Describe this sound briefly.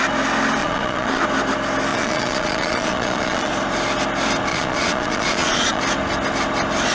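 Wood lathe starting up and spinning a wooden rolling-pin blank with a steady motor hum, while a hand-held turning tool cuts the wood in several scraping passes.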